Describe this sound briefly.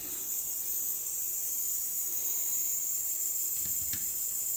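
Cordless butane soldering iron hissing steadily.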